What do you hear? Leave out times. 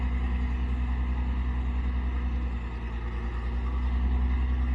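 Sterling Acterra truck's diesel engine running while its hydraulic hoist raises the dump bed.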